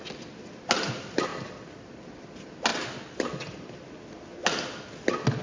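Badminton rackets striking a shuttlecock in a fast rally: a string of sharp cracks, some loud and some softer, each echoing in a large hall.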